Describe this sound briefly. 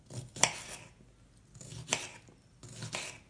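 Kitchen knife slicing cucumber on a countertop.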